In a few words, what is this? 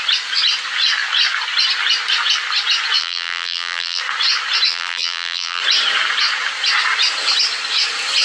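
animal call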